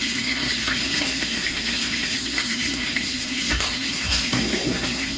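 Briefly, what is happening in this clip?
Coconut-crusted fish fillets sizzling in shallow oil in a frying pan: a steady hiss, with a low steady hum underneath.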